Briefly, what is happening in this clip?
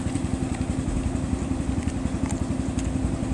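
A steady mechanical hum, like an idling engine, with occasional faint clicks and crunches of a dog chewing a piece of chicken.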